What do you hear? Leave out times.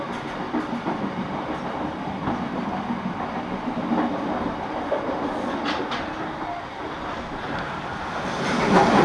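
Argo Parahyangan passenger train running along the track, a steady rolling noise of wheels on rail heard from inside the coach at the window.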